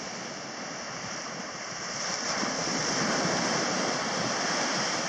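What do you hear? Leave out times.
Sea surf breaking and washing up a sand beach.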